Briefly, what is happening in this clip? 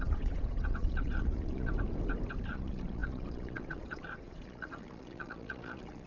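Stream water running steadily, with a bird giving short, same-pitched calls in quick clusters of two to four throughout.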